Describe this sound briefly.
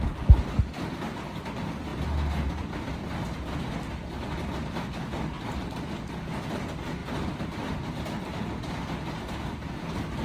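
A steady hiss of background noise.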